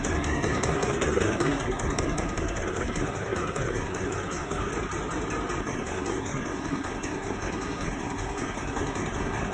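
John Deere tractor engine idling steadily after start-up.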